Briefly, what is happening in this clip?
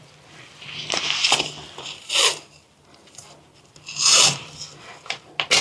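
Adhesive tape being pulled off the roll and torn, in several short ripping pulls.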